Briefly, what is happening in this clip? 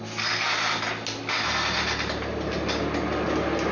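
Oster air fryer being switched on by its timer dial: its fan starts with a steady hum and a whirring rush of air.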